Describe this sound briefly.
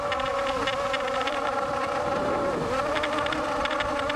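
Quadcopter's four EMAX 2300 kV brushless motors and propellers whining steadily in flight, heard from the camera on the craft.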